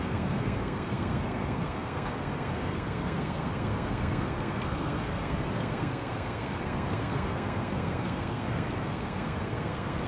Avenue Michel Crépeau, La Rochelle, France - Entrance channel south quay La Rochelle - 6:27 am
P@ysage Sonore La Rochelle .
4 x DPA 4022 dans 2 x CINELA COSI & rycote ORTF . Mix 2000 AETA . edirol R4pro
Nouvelle-Aquitaine, France métropolitaine, France, 28 April 2020, 06:28